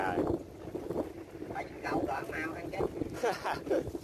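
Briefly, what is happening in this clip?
Wind blowing on the microphone over a small boat on a river, steady throughout, with frequent short knocks and rustles as a nylon gill net is handled in the boat.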